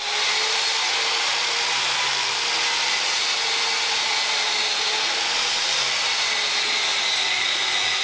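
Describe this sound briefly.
Twin-blade wall chaser cutting a cable groove into a plaster and masonry wall, with a Henry vacuum drawing the dust through its hose. The motor whines steadily.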